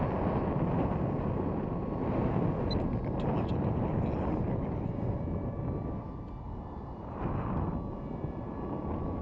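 Heavy wind buffeting the microphone, with the faint steady whine of a small electric motor on a foam RC park jet flying overhead.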